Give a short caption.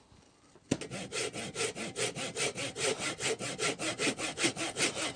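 Handsaw cutting through the real-wood-veneered MDF slats of an acoustic slat wall panel.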